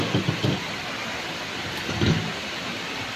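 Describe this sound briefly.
Clicks and knocks of a small screwdriver working the terminal screws of a fire alarm control panel while the wires are handled against the panel box.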